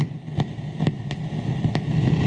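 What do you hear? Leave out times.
Loud staticky noise with a low rumble and crackle from a Loewe TA 4000 receiver with its phono input selected, mostly in the right channel: the sign of a faulty phono preamplifier.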